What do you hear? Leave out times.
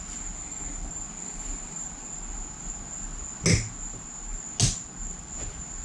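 Casino chips clicking as they are picked up and set down on a craps table: a handful of sharp, separate clicks.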